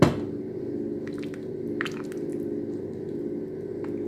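A spatula stirring a pot of broth with fish and vegetables: one sharp knock against the pot just after the start, then soft liquid squishes and a few light clicks, over a steady low hum.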